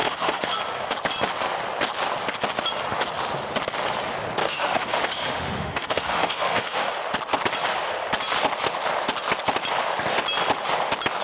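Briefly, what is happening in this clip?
A pistol fired over and over in a long, fast string of shots at steel plate targets, with short metallic pings from the plates as they are hit.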